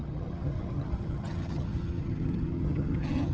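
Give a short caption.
Yamaha 50 outboard motor pushing a small boat.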